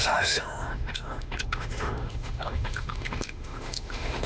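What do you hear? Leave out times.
Gum chewed close to the microphone, with many short wet clicks and smacks throughout, between spells of soft whispered talk.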